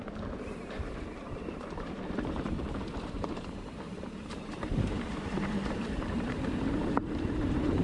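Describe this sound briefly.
Mountain bike rolling down a dirt singletrack: tyre and trail noise with wind rush on the microphone.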